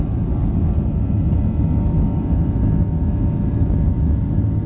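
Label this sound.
jet engine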